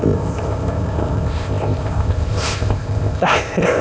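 Boat's outboard motor running at low trolling speed, a steady low hum, with wind on the microphone and water noise over it.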